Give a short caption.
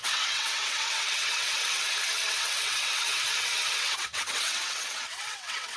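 Tube notcher's spinning hole saw cutting a notch through a tube.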